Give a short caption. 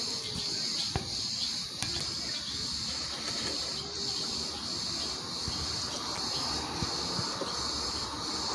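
Insects chirping in a steady pulsing rhythm, with a cat's low, drawn-out yowls rising and falling a few times beneath them: the warning calls of a cat squaring up to fight another.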